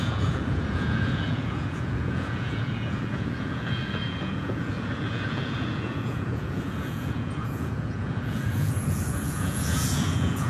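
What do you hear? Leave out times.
Double-stack intermodal freight train's container cars rolling past: a steady noise of steel wheels running on the rails.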